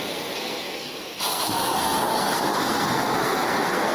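Waves washing on the shore with wind noise on the microphone, a single knock about one and a half seconds in.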